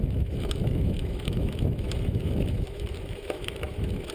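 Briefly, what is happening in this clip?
Wind buffeting the microphone while a mountain bike rides over dirt singletrack, with tyres crunching and the bike's parts rattling.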